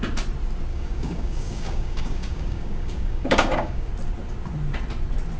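Classroom room noise: scattered light knocks and clicks, with one louder short noisy burst about three seconds in, over a steady low hum.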